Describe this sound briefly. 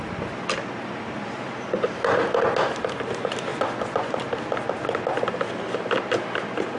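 Screwdriver backing a screw out of an Oster blender's plastic base while the housing is handled on a wooden bench. A few light clicks come first.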